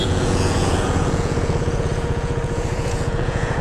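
Motorcycle engine running steadily under way, its firing pulses even, with wind rushing over the microphone.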